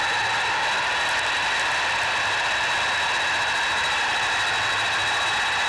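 Boeing 747-400's four jet engines running while the airliner moves slowly on the ground: a loud, steady rush with a thin high whine held over it.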